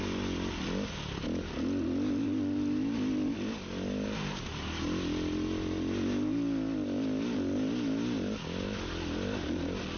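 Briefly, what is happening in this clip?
KTM 500 EXC enduro motorcycle's single-cylinder four-stroke engine working hard off-road, its pitch rising and falling again and again as the throttle is opened and shut.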